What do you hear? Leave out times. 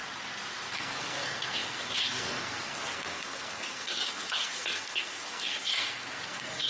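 Pad Thai frying in a hot pan.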